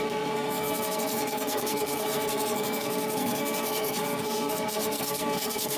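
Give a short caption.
A brush scrubbing a wet, soapy doormat in fast back-and-forth strokes.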